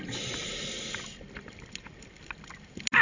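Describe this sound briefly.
Scuba regulator breathing heard underwater.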